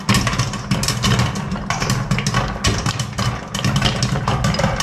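Sorghum (jowar) kernels popping in hot oil in a pan covered with a glass lid: a dense, irregular crackle of many quick pops, over a steady low rumble.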